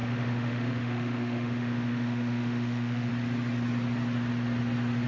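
Steady, even hum of a walk-in flower cooler's refrigeration unit: a low constant drone with a hiss of air from its fans.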